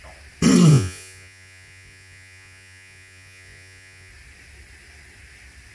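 A man briefly clears his throat about half a second in, a short sound falling in pitch. After that, only faint room tone.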